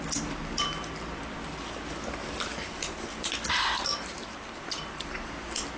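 A metal spoon clinking against a ceramic soup bowl and other tableware during a meal: scattered light, short clinks and taps.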